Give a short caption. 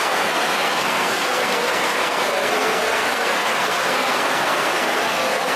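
Steady rushing and splashing of water from a fountain jet pouring into an indoor thermal pool, echoing in the hall.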